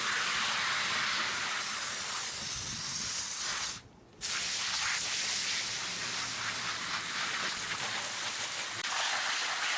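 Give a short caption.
Water spraying hard from a pistol-grip garden hose nozzle onto a soapy clear vinyl (isinglass) panel, rinsing the soap off.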